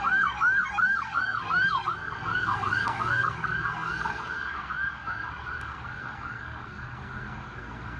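Emergency siren on a fire department duty chief's vehicle in fast yelp mode, a tone rising and falling about three to four times a second. It fades through the second half as the vehicle moves away, over low traffic engine rumble.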